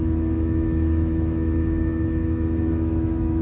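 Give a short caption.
Airbus A320 jet engines at takeoff thrust, heard from inside the cabin.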